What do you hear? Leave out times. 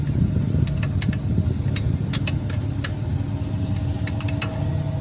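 Scattered metallic clinks and taps of tools and fittings as hoses are fitted to an air-conditioning compressor.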